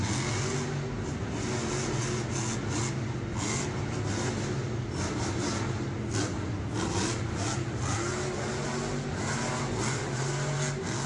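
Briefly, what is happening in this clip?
Monster truck engine running hard and revving, its pitch rising and falling over the whole stretch.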